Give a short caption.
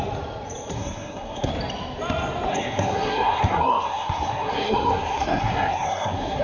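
Basketball game in a gym: a basketball bouncing on the hardwood court, with voices of players, coaches and spectators calling out throughout, echoing in the hall.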